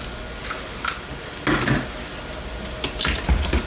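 Plastic clacks and knocks from a foam-dart ammo belt and toy blasters being handled on a table: two sharp clacks about two seconds in, then a few lighter knocks near the end.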